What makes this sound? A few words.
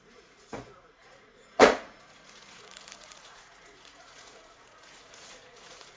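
cardboard box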